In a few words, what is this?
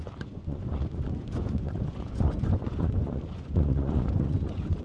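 footsteps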